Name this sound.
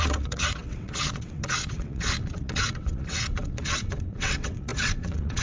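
ratchet wrench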